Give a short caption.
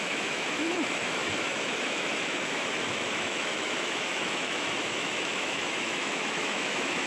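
Swollen, muddy river in flood rushing fast over and around boulders, a steady rushing of water mixed with heavy rain falling on the water.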